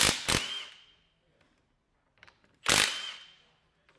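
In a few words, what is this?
impact wrench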